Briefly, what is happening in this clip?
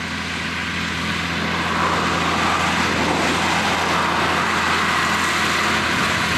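Deutz-Fahr tractor engine running steadily under load while pulling a McHale F5500 round baler through straw, growing louder as it approaches.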